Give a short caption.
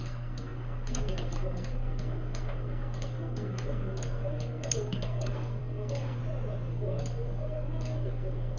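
Computer mouse and keyboard clicks, irregular and frequent, as vertices are selected and moved, over a steady low electrical hum.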